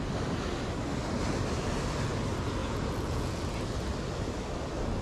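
Heavy sea surf breaking and washing over rocks: a loud, steady rushing noise.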